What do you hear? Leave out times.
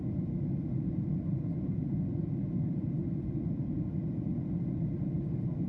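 Steady drone of a Boeing 737 airliner's engines and airflow, heard inside the passenger cabin during descent.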